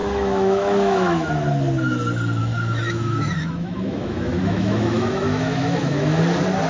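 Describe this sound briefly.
Cars doing donuts.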